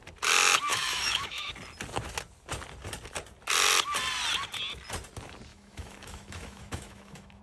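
A battery-powered MAX rebar tying tool tying wire around rebar mat crossings twice, about half a second in and about three and a half seconds in. Each tie is a brief, loud whir from its motor with a whine that glides in pitch.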